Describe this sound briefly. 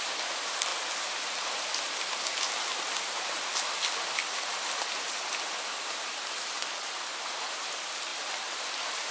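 Steady rain: an even hiss with many small drops tapping through it.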